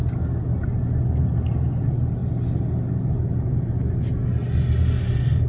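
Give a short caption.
Steady low rumble of outdoor background noise, even throughout, with no distinct events standing out.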